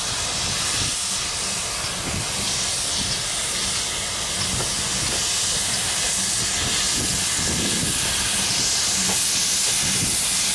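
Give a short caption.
GWR Modified Hall class 4-6-0 steam locomotive running past with a strong hiss of steam, hauling a goods train.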